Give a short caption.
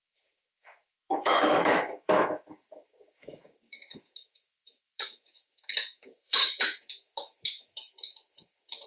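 Glass knocking and clinking as a glass measuring jug and a glass swing-top bottle are handled on a table.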